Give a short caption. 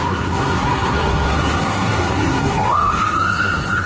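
Emergency vehicle sirens as an ambulance and a fire engine pull away, over the low rumble of their engines: a slow rising wail.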